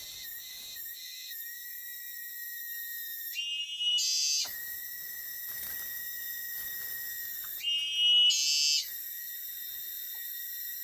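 Steady, high-pitched chorus of forest insects, broken twice by a louder whistling call about a second long, about three and a half and seven and a half seconds in.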